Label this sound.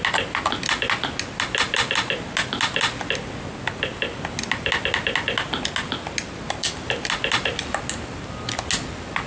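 clicking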